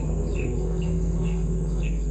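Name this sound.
bird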